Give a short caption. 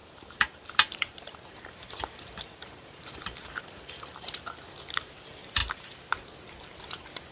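Dog licking and chewing food from a stainless steel divided tray, with scattered clicks and licks.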